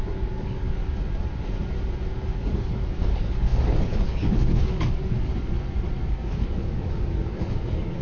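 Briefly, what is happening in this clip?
Running sound inside a JR 113 series electric motor car at speed: a steady rumble of the wheels on the track, with scattered rail-joint clacks.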